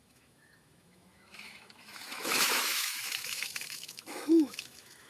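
A bucket of ice water dumped over a person's head, splashing onto him and the driveway. The water starts about one and a half seconds in, is loudest for about a second, then tails off into splatter. A short cry comes near the end.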